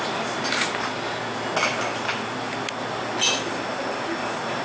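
Scattered clinks of dishes, glassware and cutlery, five or so short sharp ones a second or so apart, over faint room murmur.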